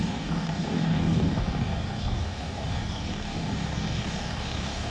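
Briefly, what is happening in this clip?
Mercedes-Benz Sprinter van's engine idling steadily.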